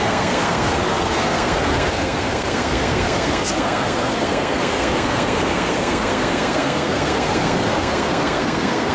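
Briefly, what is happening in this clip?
Ocean surf breaking on a rocky shore.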